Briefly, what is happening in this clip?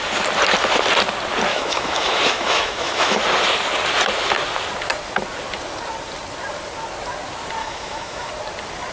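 Rustling and light footsteps in dry grass, coming and going in patches, with scattered sharp clicks of the camera being handled.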